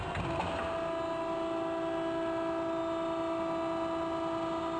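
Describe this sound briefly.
Hydraulic multi-convolution bellows forming machine running.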